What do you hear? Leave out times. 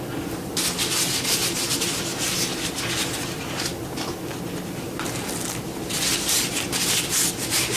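A silicone spatula scraping and folding stiff chocolate cookie dough against the sides of a glass mixing bowl, in faint, irregular strokes.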